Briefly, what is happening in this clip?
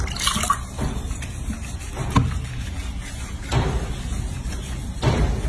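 Water sloshing and splashing in a washbasin as a baby monkey sitting in it is washed and scrubbed by hand, with many short splashes and knocks scattered over a steady low hum.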